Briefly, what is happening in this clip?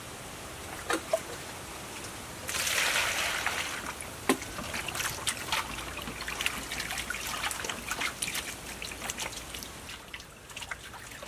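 Raw pork ribs being washed by hand in an aluminium basin of water.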